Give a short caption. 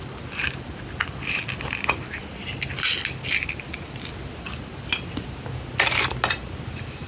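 Small hinged metal tins being handled and opened, giving irregular sharp clicks and taps with short crackly handling noises between them.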